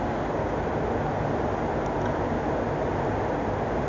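Steady, even rushing background noise outdoors, with no distinct events.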